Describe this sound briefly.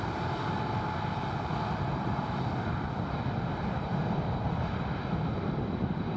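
Boeing 777-300ER's GE90-115B turbofan engines running at taxi power: a steady jet rumble with a constant high whine.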